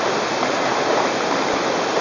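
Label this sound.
waves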